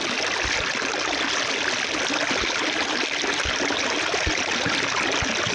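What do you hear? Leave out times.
Rain-fed seasonal stream rushing and splashing over rock in shallow cascades: a steady running-water noise.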